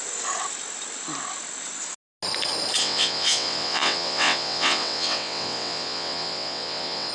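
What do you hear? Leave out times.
Insects call steadily in a high, even tone.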